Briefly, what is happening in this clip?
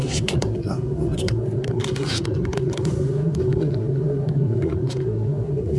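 Steady low rumble inside a moving aerial ropeway gondola cabin, with scattered light clicks and knocks.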